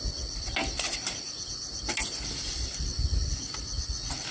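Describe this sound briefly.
Dry bamboo poles knocking and clattering now and then as a bamboo fence is pulled down and handled.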